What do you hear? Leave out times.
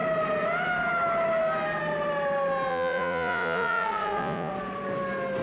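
Air-raid sirens wailing: several overlapping pitched tones that slide slowly downward.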